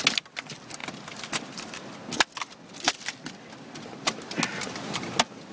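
Irregular sharp knocks and clicks, a few each second, some in quick pairs, over a low background hiss.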